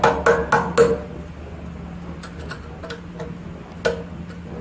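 Sharp metallic clicks as the small steel latch, springs and cotter of a McCormick-Deering type M engine's magneto trip mechanism are fitted and worked by hand. A quick run of about five clicks comes in the first second, then a few faint ticks and one more click about four seconds in.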